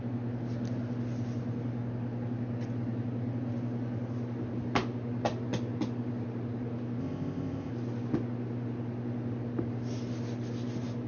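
A steady low hum, with a few light knocks and clicks and a short rustle about nine and a half seconds in as a hardcover book is picked up and handled.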